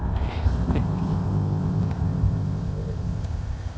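Steady low rumble of a car heard from inside its cabin, with a faint whine gliding slowly down in pitch around the middle.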